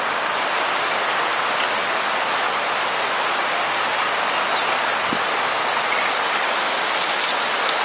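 Steady outdoor summer ambience: an even insect drone with no breaks, and one faint soft knock about five and a half seconds in.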